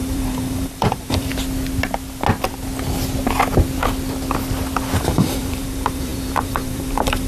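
Plastic locking tabs on a dishwasher control panel's clear button cover clicking free as they are pried with a putty knife and small flathead screwdriver. Two sharp snaps a second and a half apart come first, then a run of lighter clicks and ticks of metal tools on plastic.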